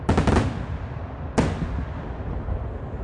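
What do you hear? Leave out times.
Daytime fireworks display: aerial shells bursting overhead in sharp bangs, irregularly spaced and sometimes in quick clusters, over a continuous din.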